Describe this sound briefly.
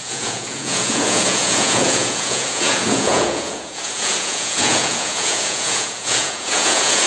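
Plastic carrier bag rustling and crinkling as packets are handled and pulled out of it, going on and off, louder and softer by turns.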